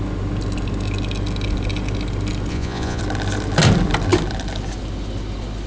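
Espresso machine pulling a shot: a steady low pump hum with the faint trickle of coffee pouring into a cup. A sharp clunk comes about two-thirds of the way in, followed by a smaller knock.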